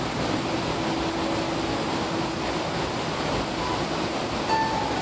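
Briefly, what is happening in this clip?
Steady rush of a waterfall pouring into a pool.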